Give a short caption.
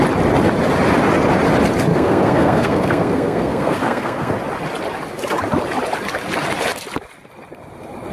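Choppy sea water splashing and rushing along a sea kayak's hull, with wind buffeting the microphone. It grows loudest as the kayak runs in among breaking surf near the shore.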